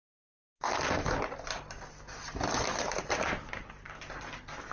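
Silence for almost a second, then rustling and crinkling of the frosted protective sheet being lifted off a tablet in its box, mixed with light clicks and rubs of the tablet being drawn out of the cardboard tray. Loudest when it starts, about a second in.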